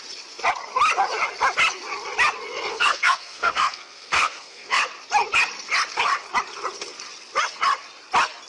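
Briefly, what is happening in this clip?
Several dogs barking rapidly and without pause, barks overlapping, as the pack bays at a large snake it has surrounded.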